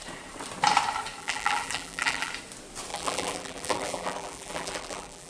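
Cashews poured from a plastic pouch, rattling into a dry nonstick frying pan along with the crinkle of the pouch, in several uneven bursts after a sharp click at the start.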